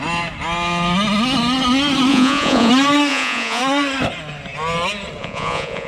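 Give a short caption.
Gas two-stroke engine of a Losi MTXL 1/5-scale RC monster truck revving up and down again and again as the truck is driven hard over rough ground.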